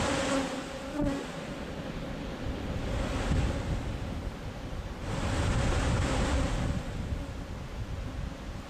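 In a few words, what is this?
honeybee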